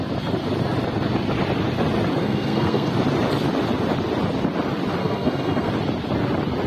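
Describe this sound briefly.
Riding noise from a motorcycle at road speed: the engine running under a steady rush of wind on the microphone.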